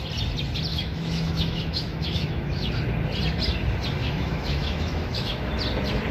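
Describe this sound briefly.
Wild birds chirping in a dense, continuous run of short calls, among them a drongo and a sparrow, over a steady low rumble.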